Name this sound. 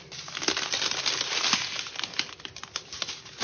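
plastic bags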